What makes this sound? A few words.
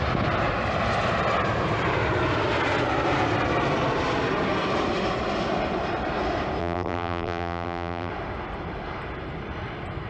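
jet airliner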